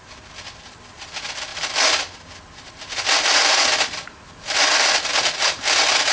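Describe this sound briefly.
Ghost box (spirit box) radio sweeping rapidly through AM and FM channels, giving out a few irregular bursts of static hiss separated by quieter gaps. Each burst marks the sweep passing a frequency where it receives something; the box's filter turns what would be a broadcast into noise.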